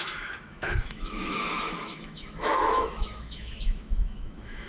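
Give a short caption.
Birds calling outdoors.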